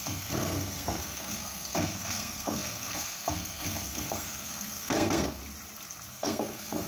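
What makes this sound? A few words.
frying onions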